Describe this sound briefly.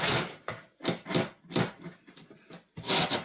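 Cardboard scraping, rustling and knocking as a cat scrabbles about inside a cardboard box and climbs onto a loose flat piece of cardboard; an irregular run of scrapes and thumps.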